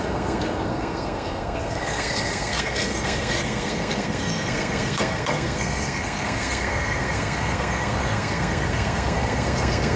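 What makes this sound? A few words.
outdoor ambience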